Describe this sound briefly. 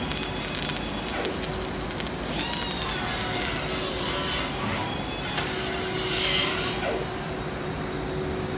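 Arc welding on the steel floor plate of a truck bed: a steady frying crackle of the welding arc as a bead is laid.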